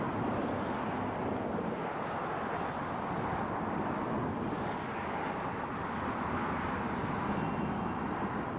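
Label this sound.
jet engine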